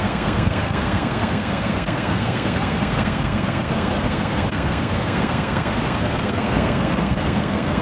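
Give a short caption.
Steady in-flight drone of aircraft engines and rushing air, heard from aboard the refuelling tanker aircraft, with no clear rotor beat.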